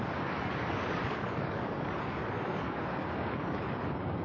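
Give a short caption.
Wind rushing over a phone microphone from riding speed, mixed with a snowboard hissing as it slides and carves over groomed corduroy snow. Loud and steady throughout.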